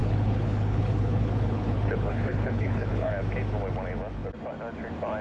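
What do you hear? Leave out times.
Steady low drone of aircraft at an airport apron.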